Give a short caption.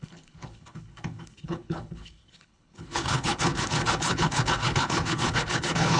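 Cordless DeWalt drill running in three bursts, its bit cutting at the edge of a hole in a pickup bed's sheet-metal side.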